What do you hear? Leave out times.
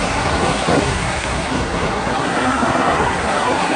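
Steady rush of wind buffeting the microphone of a camera riding on a moving bicycle, mixed with street traffic.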